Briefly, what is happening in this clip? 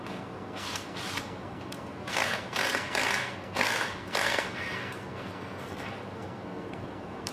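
Cordless drill-driver running in short bursts as it drives screws into the steel frame of a flat-packed wall cabinet.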